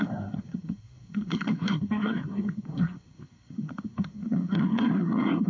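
Die-cast toy cars being rolled and pushed by hand across a wooden floor: a low rumble of small wheels in several spells, with sharp clicks and knocks as the cars are picked up and set down.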